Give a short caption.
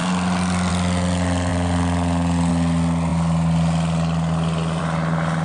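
SPAD VII replica biplane taking off, its engine and propeller running at full power. The steady drone drifts slowly lower in pitch as the plane pulls away.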